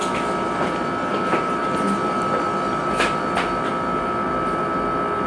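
Steady machine hum with a thin, constant high whine, broken by a few light clicks.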